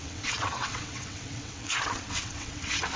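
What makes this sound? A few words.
paper pages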